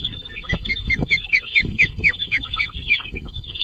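Black storks calling at the nest as one lands among the young: a quick run of about a dozen short, high notes, each falling in pitch, over a few low thumps from flapping wings on the nest.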